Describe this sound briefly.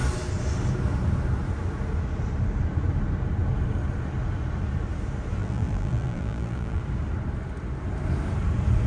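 Steady low rumble of a car driving along a road, with engine and tyre noise heard inside the cabin.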